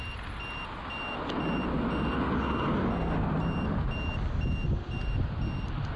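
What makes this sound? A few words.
turn signal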